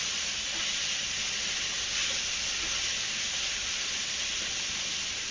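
Shredded cabbage, carrot and capsicum sizzling steadily in hot oil in a metal kadhai on a high gas flame while being stirred with a wooden spatula.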